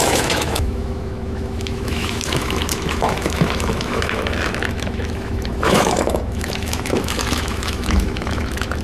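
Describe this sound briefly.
Hands raking and scooping through a tub of small foam beads and clay candy charms: an irregular rattling, crackling clatter of small pieces, with a few louder scoops.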